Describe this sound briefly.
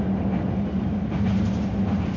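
Toyama Chiho Railway 10030 series electric train running, heard from inside the driver's cab. A steady rumble and hum runs throughout.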